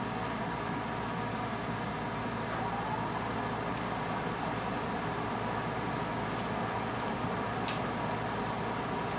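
Steady hum of a stationary electric commuter train's onboard equipment, heard from just behind the cab, with several steady tones running through it and a few faint clicks.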